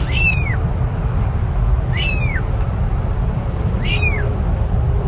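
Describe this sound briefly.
Newborn kittens mewing.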